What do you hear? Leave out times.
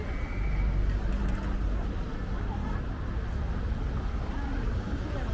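Busy street ambience: cars and taxis running past on a cobbled street, mixed with passers-by talking.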